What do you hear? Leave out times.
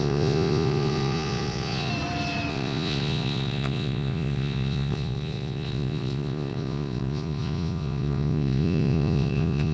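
Stumax 110 mm electric ducted fan of an RC jet in flight, a steady whine.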